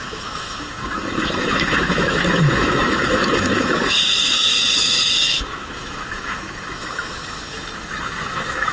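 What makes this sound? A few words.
scuba regulator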